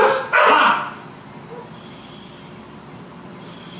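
Australian Shepherd barking: a bark at the very start and one more about half a second later, then it stops about a second in.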